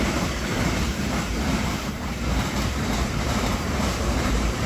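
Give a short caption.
Container freight train hauled by an E494 electric locomotive passing close by.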